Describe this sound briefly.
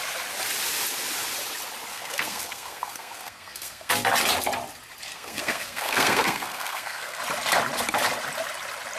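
Leafy bamboo stalks being pulled and dragged through dry leaves and undergrowth: loud rustling and crackling.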